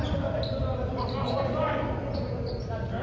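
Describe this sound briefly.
A basketball being dribbled on a hardwood gym floor during a game, with players and spectators calling out, in a large echoing gym.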